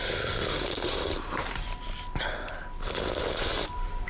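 A person slurping hot soup in three breathy sips, drawing in air to cool it.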